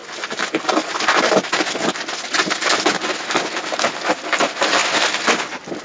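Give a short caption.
Bubble wrap and plastic packaging crinkling and rustling in hands, with irregular crackles and scrapes against the cardboard box as the wrapped chainsaw bar is pulled out.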